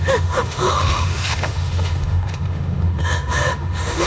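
A woman crying: short gasping sobs and breaths, the strongest near the start, over a low steady hum.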